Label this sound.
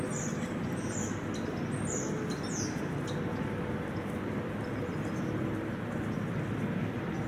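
bird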